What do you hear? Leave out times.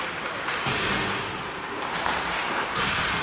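Ice hockey play on the rink: skate blades scraping the ice, with a scatter of sharp clacks and thuds from sticks and puck.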